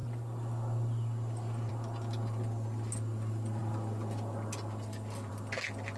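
A steady low hum with scattered light ticks, and a brief scuffing thump about five and a half seconds in as a small Pomeranian jumps down from the car seat onto the pavement.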